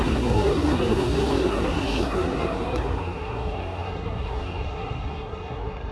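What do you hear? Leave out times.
Amtrak passenger train of Superliner bilevel cars passing: a heavy low rumble and the noise of wheels on rail, with faint high tones.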